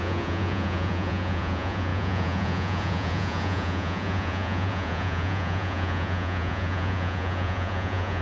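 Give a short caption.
Diesel engines of construction machines running, mixed with motorway traffic noise.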